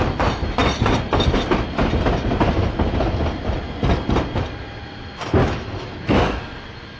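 Cargo pallet rolling over the floor rollers of a C-130J cargo hold: a rapid run of metallic clacks, about four or five a second, that thins out and ends with two louder knocks about five and a half and six and a half seconds in.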